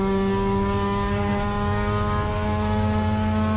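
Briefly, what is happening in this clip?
Mazda RX8's 4-port Renesis rotary engine at full throttle through a longtube exhaust with a Borla muffler, its pitch climbing slowly through a long gear.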